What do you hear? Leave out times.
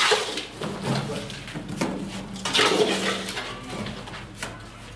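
Steel trowels scraping wet cement mortar from metal pans and flicking it onto a brick wall.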